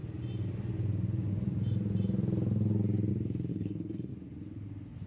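A motorcycle engine running close by as it passes, growing louder to a peak about two and a half seconds in and then fading.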